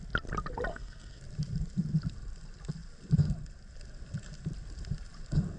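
Underwater sound picked up by a camera just below the sea surface: water sloshing and gurgling, with repeated low muffled thumps. A few short squeaks that glide up and down come about half a second in.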